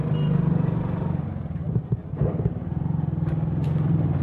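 A small vehicle engine running steadily on the move, with a fast, even low pulse. There are a few short knocks and clatters about halfway through.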